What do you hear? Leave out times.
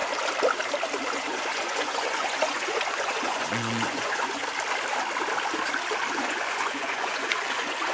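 Shallow rocky river water running and trickling over stones, a steady rushing sound.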